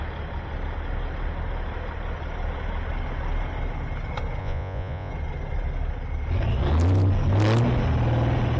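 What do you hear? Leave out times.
A steady low rumble of idling semi-truck diesels.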